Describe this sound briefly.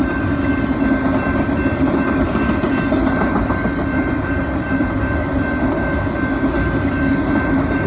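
Double-stack intermodal container train rolling past at a grade crossing: a steady rumble and clatter of the well cars' wheels on the rails. A thin, steady high tone runs through it.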